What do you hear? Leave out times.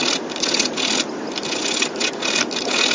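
Quick back-and-forth rasping strokes of hand shaping work on a small part.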